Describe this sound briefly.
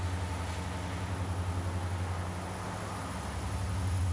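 Norfolk Southern SD70ACC diesel locomotives' engines working under load on the grade: a steady deep drone that swells and eases slowly.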